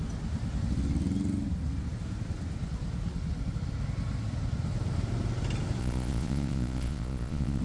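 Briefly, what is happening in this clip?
Motorcycle taxi's engine running as it rides through slow, dense city traffic, with the engines of the surrounding cars and motorbikes and road noise around it.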